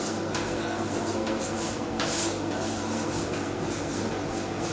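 Chalk writing on a chalkboard: a string of short, irregular scratching strokes over a steady low hum.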